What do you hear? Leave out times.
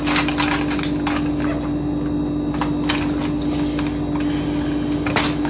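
Irregular light clicks and taps of chopped vegetables being pushed and stuffed into a whole catfish by hand, over a steady low hum.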